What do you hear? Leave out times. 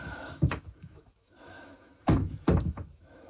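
Hand-pumped hydraulic crimper pressing a lug onto a heavy battery cable: about six sharp metal clacks and knocks as the pump handle is worked and the die released.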